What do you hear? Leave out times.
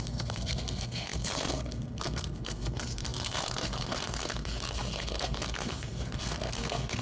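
Foil wrapper of a 2019-20 Upper Deck Trilogy hockey card pack crinkling and tearing as it is ripped open by hand.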